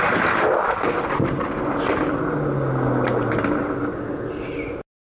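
Die-cast Hot Wheels cars rolling fast down a long plastic downhill track, a steady rolling rattle with a few sharp clicks over it. It cuts off suddenly about four and a half seconds in.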